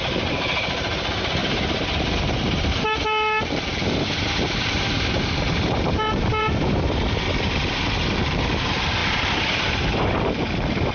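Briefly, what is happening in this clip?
Riding on a motorcycle: a steady rush of wind and engine noise, with short horn honks.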